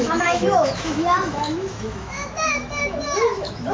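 Several people talking, among them high-pitched child voices.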